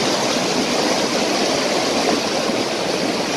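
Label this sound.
stream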